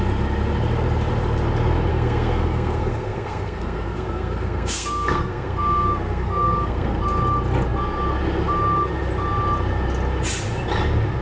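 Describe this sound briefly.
Heavy dump truck's diesel engine running as it maneuvers.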